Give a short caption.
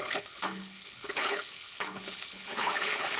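Shallots, carrots and green beans sizzling as they fry in oil in a large aluminium pot, stirred with a perforated steel ladle that scrapes and clicks against the pot many times.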